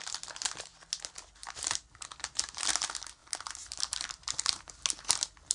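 A crinkly plastic sweets bag being pulled open and handled, with rapid, irregular crackling and rustling throughout.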